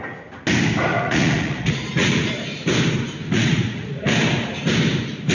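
Footsteps on a gritty concrete floor: a steady walking rhythm of loud thuds with a crunch, about one and a half steps a second, starting about half a second in.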